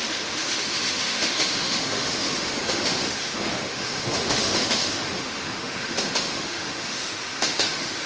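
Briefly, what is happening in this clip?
BNSF double-stack container train's cars rolling past, their wheels clicking steadily over the rails, with recurring high-pitched wheel squeal.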